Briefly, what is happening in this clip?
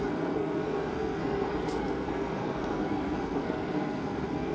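Steady cabin noise of a jet airliner moving along the runway after landing: engines running with the rumble of the wheels rolling, heard from inside the passenger cabin.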